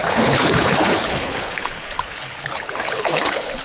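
Water splashing and sloshing around a fishing kayak, in irregular surges with a few small knocks.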